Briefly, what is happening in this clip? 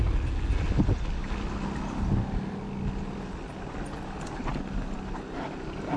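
Downhill mountain bike riding a rough dirt and rock trail: tyres rolling over dirt with knocks and rattles from the bike as it hits roots and rocks.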